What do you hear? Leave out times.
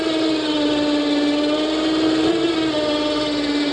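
A 12-volt, 2,000-pound electric winch running under load as it hoists a roughly 450-pound power supply chassis on a crossed stainless steel cable. Its motor gives a steady whine whose pitch wavers slightly.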